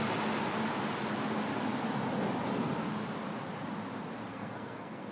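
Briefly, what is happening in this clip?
A road vehicle passing close by.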